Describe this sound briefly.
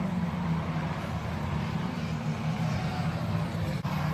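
A pack of Lightning Rods race cars lapping the oval together, their engines blending into a steady low drone that rises and falls a little as they pass, with voices over it.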